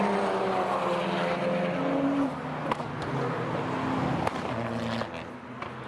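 Modified car engine accelerating past, its pitch stepping up and dropping with gear changes, with a sharp crack about two and a half seconds in and another a little later. The sound eases briefly near the end.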